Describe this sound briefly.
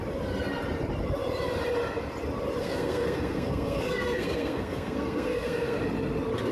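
CSX double-stack intermodal freight train passing close at speed: a steady rumble and rattle of wheels on rail.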